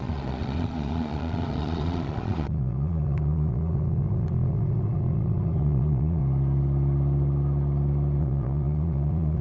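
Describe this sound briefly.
Motorbike engines running and people talking at a riverbank ferry landing.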